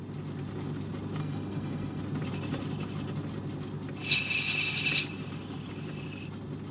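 Myford ML7 lathe running with a steady hum while it spins a brass bar. About three and a half seconds in, the tool cuts the brass for about a second with a loud, high-pitched hiss, then the lathe runs on alone.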